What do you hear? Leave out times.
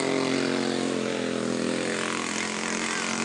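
Racing go-kart's small single-cylinder engine running hard as it laps a dirt oval, its pitch rising and falling again and again as the driver gets on and off the throttle through the turns, loudest as it passes close by.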